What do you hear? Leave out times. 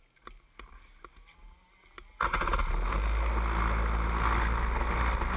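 A two-stroke racing kart engine heard from onboard the kart.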